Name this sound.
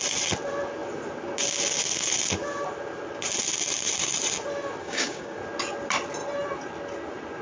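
welding arc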